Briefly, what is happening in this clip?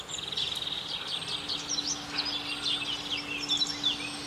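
Songbirds chirping and trilling again and again, with short high tweets, over a steady low hum.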